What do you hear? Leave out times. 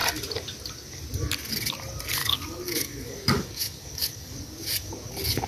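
Kitchen knife slicing a red onion held in the hand, a faint irregular run of crisp crunches and clicks.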